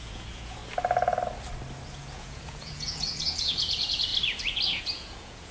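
Outdoor ambience with birds singing: a short pulsed trill about half a second in, then a run of quick, high, falling chirps in the middle, over a low steady rumble.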